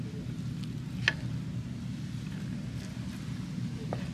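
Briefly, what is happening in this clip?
Food quietly sizzling over a charcoal grill.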